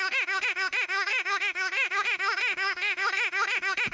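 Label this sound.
squeaky toy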